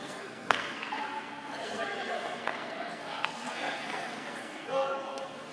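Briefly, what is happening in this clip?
Sharp cracks of hockey pucks struck off a stick and hitting a goalie's pads, several times, with skates scraping on ice and indistinct voices, all echoing in a large indoor rink.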